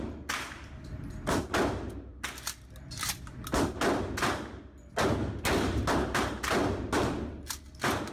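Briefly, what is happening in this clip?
Gunfire on an indoor shooting range: many shots at uneven intervals, some in quick runs of two or three, from more than one gun, each echoing off the walls.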